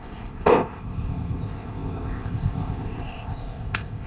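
A mouthful of noodles slurped up once, short and sharp about a second in, with a quick falling pitch, followed by a low steady hum.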